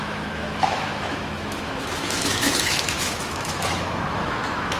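Motor oil being poured from a plastic bottle into a new spin-on oil filter, a hissing pour for a couple of seconds midway, with a few clicks from handling the bottle and cap.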